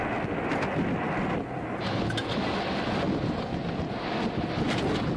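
Loud, steady rumbling road and wind noise from a moving police cruiser, picked up on its dash-cam audio, with a few sharp crackles.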